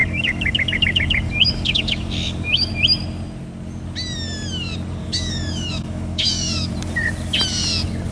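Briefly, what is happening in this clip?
Birds singing.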